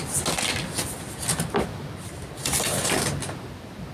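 An oracle card deck being handled and shuffled by hand: faint, scattered flicks and rustles of cards in a few short clusters.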